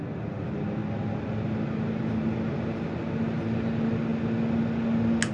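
Holmes 6-inch metal table fan starting up: the motor hum and blade air noise grow louder and creep up in pitch as it comes up to speed. A sharp click near the end, as the hum's tone stops.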